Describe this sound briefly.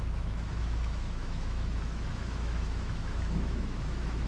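Squall wind and rain.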